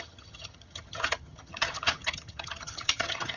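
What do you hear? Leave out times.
Light, irregular clicks and rustles of plastic embellishment packets and the pockets of a plastic folder being handled and thumbed through.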